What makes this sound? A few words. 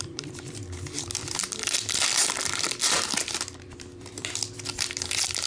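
foil wrapper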